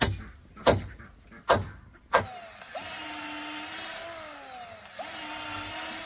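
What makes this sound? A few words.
power drill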